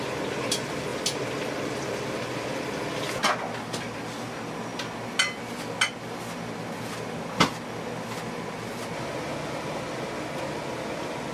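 Steady hum of a busy restaurant kitchen, with a handful of sharp knocks and clinks of utensils and dishes scattered through it, the loudest a little past the middle.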